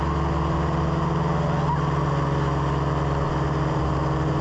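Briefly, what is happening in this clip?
Small propeller aircraft's piston engine revving up quickly to high power.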